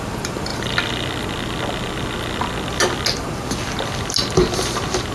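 A person quietly sipping hot coffee from a paper cup, with a few faint mouth clicks and swallowing sounds in the second half.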